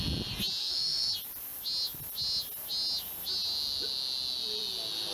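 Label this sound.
insect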